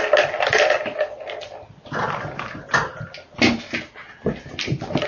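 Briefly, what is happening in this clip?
Irregular clicks, taps and rustling.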